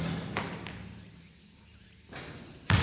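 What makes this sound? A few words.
floor thuds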